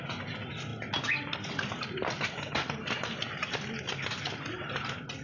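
A wet bird moving about in a metal cage: irregular sharp taps and clicks of its feet on the perch and cage bars, the loudest about one and two and a half seconds in.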